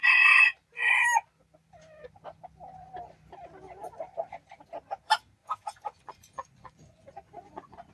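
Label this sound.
rooster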